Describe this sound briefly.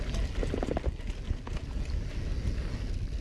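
Mountain bike riding fast over a dirt singletrack trail, heard through a body-mounted action camera: steady wind buffeting on the microphone and tyre rumble, with frequent short rattles and clicks from the bike over the rough ground.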